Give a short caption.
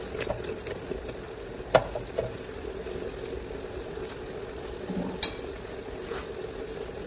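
A spatula stirring and scraping pieces of meat around a metal pot.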